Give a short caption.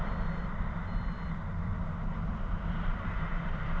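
Wind rushing and buffeting over an action camera's microphone during paraglider flight.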